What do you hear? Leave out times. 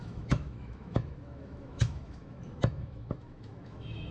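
Heavy butcher's chopper striking mutton on a wooden chopping block.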